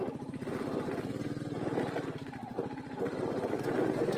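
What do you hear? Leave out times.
Single-cylinder Royal Enfield motorcycle engine running with an even, rapid pulse.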